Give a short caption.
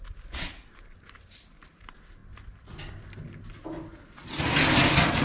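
Corrugated metal sheet being pulled aside from a doorway, scraping and rattling in two long noisy bursts.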